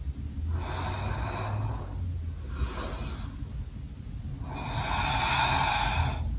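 A person breathing slowly and deeply, faint: three long breaths, the longest near the end.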